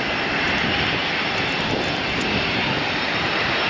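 Airbus A319 airliner's twin jet engines at takeoff thrust as it lifts off and climbs away, a steady, even engine noise.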